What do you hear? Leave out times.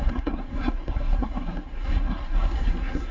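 Car cabin noise while driving: a steady low rumble of engine and road noise.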